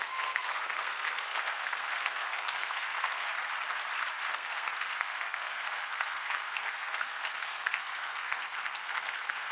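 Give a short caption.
A roomful of people applauding: a long, steady ovation of many hands clapping.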